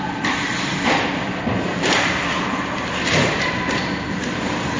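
Ice hockey play: skate blades scraping the ice and sticks and puck knocking, a sharp stroke every half second to a second, over a steady rink hum.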